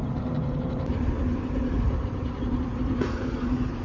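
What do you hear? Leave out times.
Land Rover Defender driving at motorway speed.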